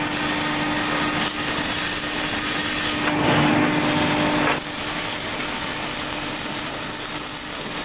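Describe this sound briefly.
Steady hissing noise of a metal-fabrication shop floor with a low, steady machine hum, in a factory bay where MIG welding is going on.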